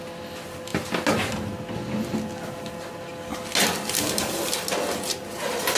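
Metal baking tray being slid onto an oven's wire rack: two sharp knocks about half a second in, then scraping and clattering of metal on metal over the last three seconds, over a steady hum.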